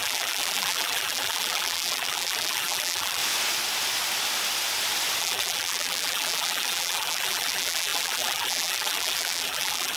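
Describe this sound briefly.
Small waterfall cascading over mossy rocks into a shallow pool: a steady, hissy rush of falling water with little low rumble.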